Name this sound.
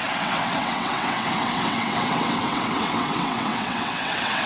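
jet engine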